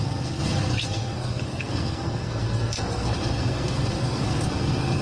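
A few sharp metal clicks of a ring wrench and feeler gauge against a rocker arm's adjusting screw and locknut as the valve clearance is set; the loudest come about three seconds in and near the end. A steady low hum runs underneath.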